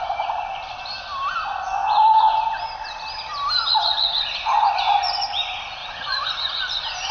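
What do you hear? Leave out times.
Several birds calling over one another.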